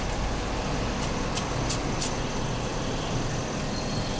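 Steady low rumble and hiss of background noise, with four light taps about a second in as fingers type on a smartphone's on-screen keyboard.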